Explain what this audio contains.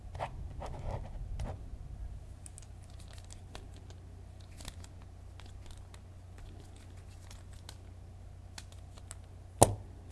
Pen on paper, clicking pen and tumbling it around